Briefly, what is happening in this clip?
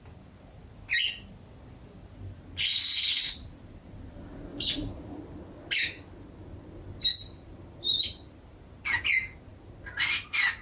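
Pet lovebird chirping.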